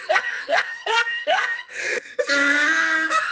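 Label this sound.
laughter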